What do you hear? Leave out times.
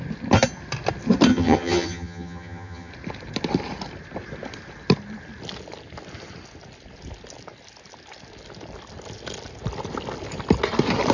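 A metal utensil clinking against a steel cooking pot and liquid sloshing as lamb broth is worked over a wood fire, with several sharp clinks.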